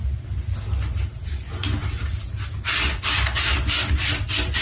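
Hands rubbing and pressing a sheet of pebble tile down into the mortar bed, the stones scraping under the palms: quick scratchy rubbing strokes, about four a second, starting about two and a half seconds in.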